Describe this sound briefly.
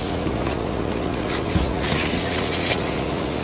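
A vehicle's engine running steadily at an even pitch.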